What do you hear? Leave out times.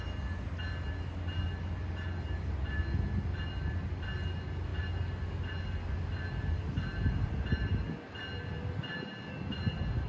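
Amtrak Pacific Surfliner train with a Siemens Charger diesel locomotive.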